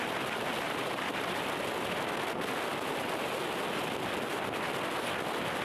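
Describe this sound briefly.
Steady road and wind noise from inside a moving vehicle cruising along a highway, with no engine changes or distinct events.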